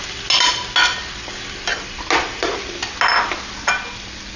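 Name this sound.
frying pan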